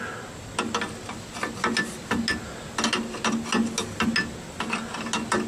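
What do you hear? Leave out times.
A metal wrench clicking and clinking on a brake line tube nut at a drum brake wheel cylinder as it is worked a little at a time.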